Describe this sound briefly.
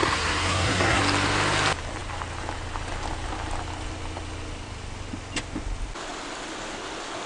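Suzuki Jimny JB64's small turbo three-cylinder engine running as it drives over gravel.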